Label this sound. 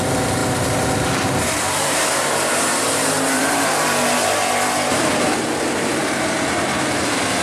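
car engine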